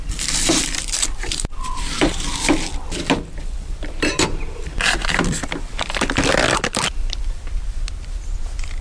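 Kitchen knife clicking and tapping on a plastic cutting board as an onion is cut, with a few clinks of utensils and cookware.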